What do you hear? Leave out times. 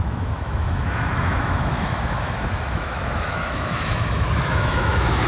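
Delta Boeing 737-800 jet airliner on short final approach passing close by.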